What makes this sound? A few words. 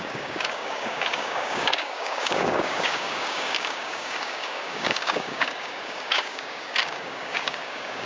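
footsteps on pebbles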